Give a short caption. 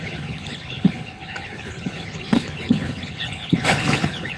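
Scattered wooden knocks and taps from rolling out rotis with a rolling pin on a board, a few at a time, with small birds chirping throughout.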